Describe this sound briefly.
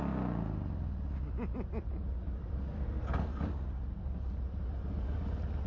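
2003 Harley-Davidson Dyna's V-twin engine running at low speed with a steady deep rumble.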